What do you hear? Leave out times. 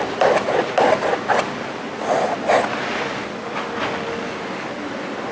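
A paintbrush stroking acrylic paint onto stretched canvas in irregular, scratchy crisscross strokes.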